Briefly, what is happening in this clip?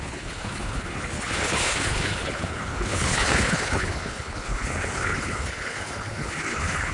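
Small waves washing onto a sandy shore in repeated surges, with wind buffeting the microphone as a steady low rumble.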